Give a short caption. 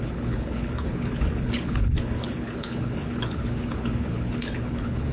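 Close-miked chewing and biting of barbecue-sauced rib meat pulled off the bone with the teeth, with wet mouth smacks and clicks scattered throughout.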